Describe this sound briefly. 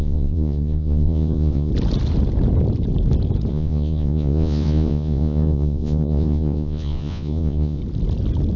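Seawater splashing and sloshing against a camera held at the surface by a swimmer, over a heavy, steady rumble of wind on the microphone, with occasional louder splashes.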